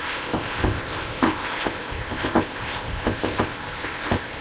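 Wooden spatula stirring cauliflower florets in wet masala paste in a non-stick kadai, with irregular knocks and scrapes against the pan, two or three a second, over a steady sizzle.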